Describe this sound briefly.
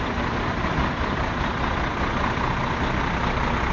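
Diesel lorry engines running together, a steady, even rumble with no revving or sudden sounds.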